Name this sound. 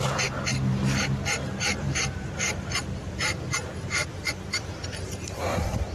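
tapping knife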